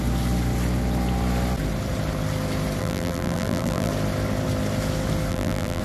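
Small boat's outboard motor running steadily under way, over the rush of water past the hull. The engine note shifts slightly about two seconds in.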